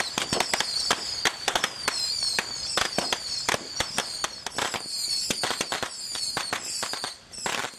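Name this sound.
firecrackers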